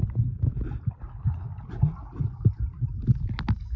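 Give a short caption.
Water heard from below the surface: a muffled low rumble with irregular dull thuds and bubbling from swimmers moving in the water.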